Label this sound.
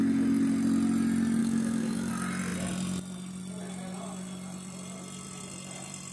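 motor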